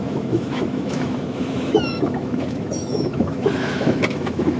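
Gulls give short high cries, about two seconds in and again a second later, over the steady low rumble of a boat's engine and water.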